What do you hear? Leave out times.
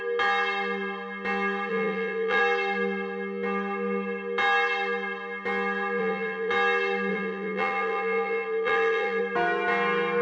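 Three church bells tuned d', f', g' ringing close up in the belfry, their clappers swinging against the bronze.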